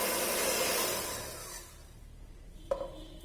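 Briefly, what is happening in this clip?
Electric hand mixer running steadily as it froths butter coffee in a steel pot.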